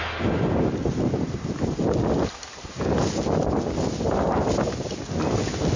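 Irregular rustling and wind buffeting the microphone in bursts, with a short lull about halfway, as people move through tall grass.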